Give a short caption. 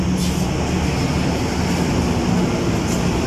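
Steady traffic rumble of a busy street, with indistinct voices mixed in.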